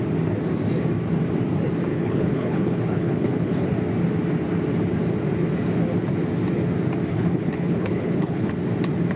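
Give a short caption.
Steady cabin roar of a Boeing 787-8 airliner in descent through cloud, heard from a window seat over the wing.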